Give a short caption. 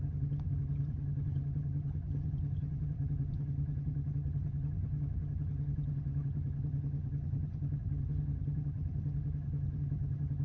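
ATV engine idling steadily, a low even drone.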